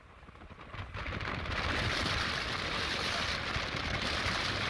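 Wind rushing over the microphone and road noise from a moving vehicle, heard from the open back of the car, swelling over the first two seconds and then holding steady with a low rumble under a hiss.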